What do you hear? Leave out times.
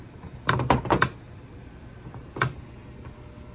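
Chef's knife knocking against a wooden cutting board as it is pressed down through a row of mozzarella string cheese sticks, cutting them in half.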